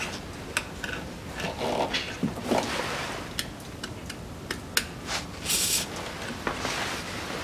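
Short hiss of an aerosol can of WD-40 penetrating spray, about five and a half seconds in, aimed at the rusty nuts of an exhaust pipe joint to loosen them. Light metallic clicks and taps sound here and there.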